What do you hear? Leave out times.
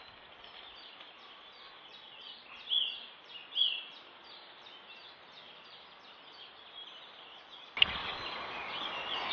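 Songbirds singing in a dawn chorus, many short chirps and phrases overlapping.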